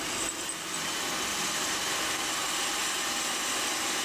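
Electric drill running steadily under load, its bit grinding through the spot welds that join the sheet-steel quarter panel to the rocker.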